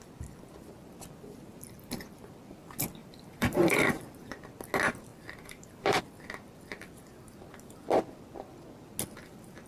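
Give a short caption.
Pieces of a fired clay pot coated in white clay paste being bitten and chewed.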